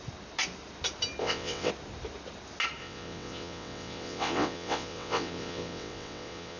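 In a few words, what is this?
hand tool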